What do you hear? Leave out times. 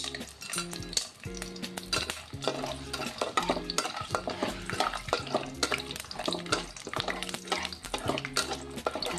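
A metal ladle and spatula stir and scrape around a wok of hot oil, with many quick clicks and knocks against the pan, while cinnamon sticks, lemongrass and rock sugar fry and sizzle.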